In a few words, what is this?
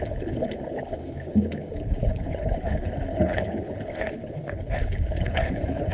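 diver bubbles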